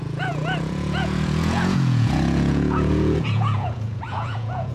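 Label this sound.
dirt bike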